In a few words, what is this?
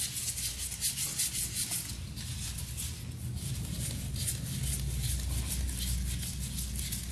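carburetor boot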